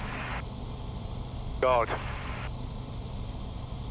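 Light aircraft's piston engine idling steadily with the propeller turning, heard from inside the cockpit.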